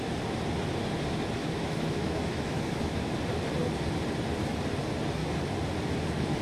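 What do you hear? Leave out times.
Steady low engine and road rumble heard from inside a moving double-decker bus.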